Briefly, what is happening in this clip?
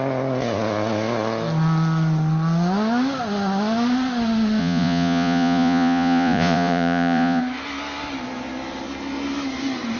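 Rally car engines at high revs on a stage. The pitch climbs in rising sweeps and drops sharply at each gear change or lift, and falls away and climbs again as cars pass.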